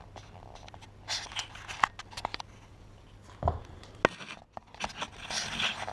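Handling noise from a handheld camera: short scraping rustles and a few sharp clicks of fingers shifting on the camera body as it is swept around.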